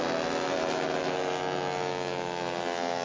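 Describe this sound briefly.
Aircraft engines droning in a steady, layered tone as a formation of aircraft flies past overhead. The pitch slides gradually lower.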